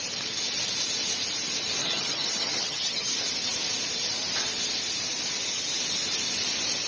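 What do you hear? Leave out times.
Steady hissing noise of a plywood mill's veneer core composer line in operation, even throughout, with a faint low hum under it.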